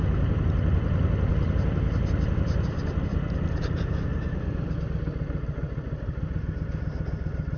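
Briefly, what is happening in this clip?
Motorcycle engine running while riding.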